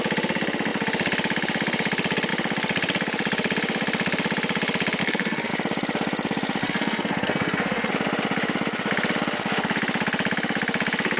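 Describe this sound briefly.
Wheel Horse garden tractor engine running steadily at an even speed.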